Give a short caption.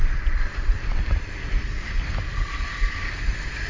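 Wind buffeting the microphone of a bicycle-mounted action camera while riding on wet asphalt: a steady low rumble under tyre hiss, with light clicks and rattles from the bike over the rough surface.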